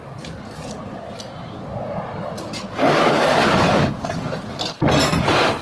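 A rolled vinyl pack holding a steel bucket auger kit being dragged across a pickup's ribbed bed liner and tailgate: a rough scraping rub for about a second, two and a half seconds in, then a shorter one about four and a half seconds in, with light handling clicks around them.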